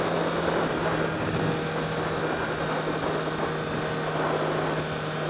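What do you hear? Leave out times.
Honda CBR1000RR Fireblade's inline-four engine running at steady cruising revs under a constant rush of wind and road noise.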